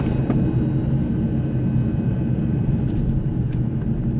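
Steady low engine rumble of an airliner, heard inside the passenger cabin as the plane taxis after landing.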